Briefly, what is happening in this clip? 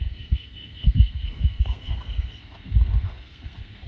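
Outdoor lakeside ambience.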